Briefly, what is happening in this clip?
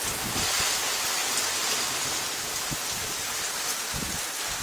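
Thunderstorm: steady rain falling throughout.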